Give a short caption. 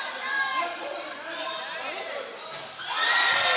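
A basketball bouncing on a gym's hardwood floor during play, with players and spectators shouting.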